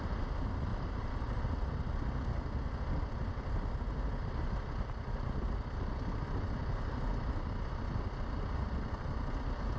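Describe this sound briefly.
BMW G310 GS single-cylinder engine running steadily while the motorcycle rides along a dirt track, under heavy steady wind noise on the microphone.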